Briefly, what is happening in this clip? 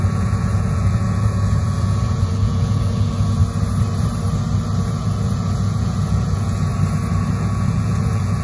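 Diesel engine of a Hitachi ZX210 amphibious excavator running steadily under load as the machine crawls up a bank on its pontoon tracks.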